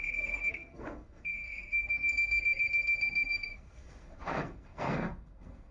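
High-pitched, rapidly pulsing beep from a handheld metal-detecting pinpointer held against the rubble, sounding twice with a short break, as it signals metal close to its tip. Two short scrapes follow near the end.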